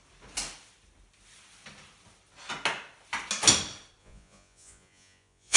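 Rustling and a few knocks as an umbrella is closed and put aside and a clapperboard is picked up, then near the end one sharp crack of a film clapperboard snapping shut.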